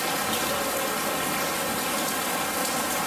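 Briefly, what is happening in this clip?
Artificial rain in an indoor art installation falling steadily on a corrugated-metal shack and the wet floor around it, an even, continuous patter and hiss.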